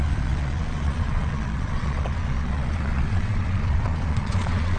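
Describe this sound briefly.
A vehicle engine running steadily at idle, a low, even rumble.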